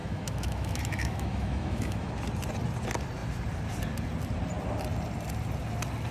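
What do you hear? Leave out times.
Outdoor cooking: ramen boiling in a steel pot on a portable butane camp stove, over a steady low rumble, with a few sharp clicks of utensils on the pot.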